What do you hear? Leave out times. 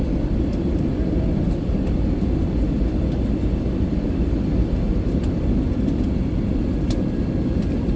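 Airbus A321neo airliner cabin noise during the descent on approach: the engines and the rushing airflow make a steady, deep, even rumble, with a faint steady hum on top.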